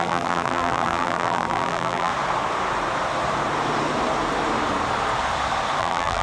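Model railway diesel locomotive and its goods wagons running along the layout's track: a steady rolling rush of wheels on rail with a faint motor hum underneath.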